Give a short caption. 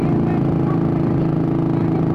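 Motorcycle engine of a passenger tricycle running steadily and noisily, heard from inside the sidecar.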